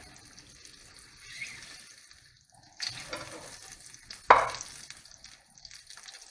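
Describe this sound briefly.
Eggs frying with a sizzle in a nonstick frying pan while a metal fork and a spatula scrape and knock against the pan, cutting the eggs apart.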